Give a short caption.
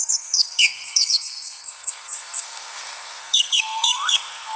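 Songbird calling: quick runs of high, rapid falling notes repeated throughout.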